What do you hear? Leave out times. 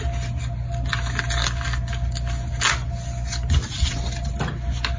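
Foundation paper being torn and peeled off a sewn paper-pieced quilt unit, in irregular crackling rips and rustles. The paper tears along the line that the short stitches have perforated.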